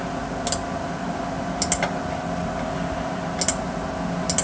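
Computer mouse clicking four times, a second or so apart, most clicks a quick press-and-release pair, over a faint steady electrical hum.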